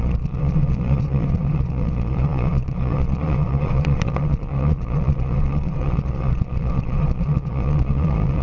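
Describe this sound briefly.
Steady running noise of a vehicle moving along a road at an even speed: a constant low hum with rumble and rush from the tyres and wind on the microphone.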